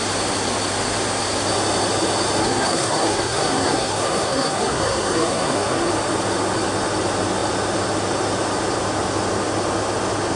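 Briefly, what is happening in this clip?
Steady cabin drone of a C-130 Hercules's four turboprop engines and propellers heard inside the cockpit in flight: an even rushing noise over a constant low hum.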